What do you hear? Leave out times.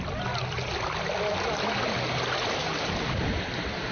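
Small waves lapping and washing over shoreline rocks, a steady splashing wash.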